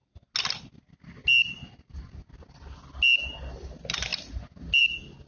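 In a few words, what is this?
dumbbells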